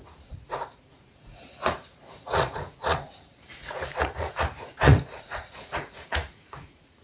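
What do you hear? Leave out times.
Kitchen knife cutting through the thick rind of a pomelo in short, irregular strokes.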